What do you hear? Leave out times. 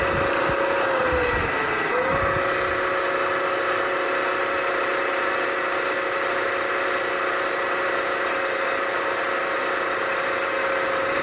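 Milling machine spindle running a small end mill through the metal of a model steam engine base while cutting a port, a steady motor whine.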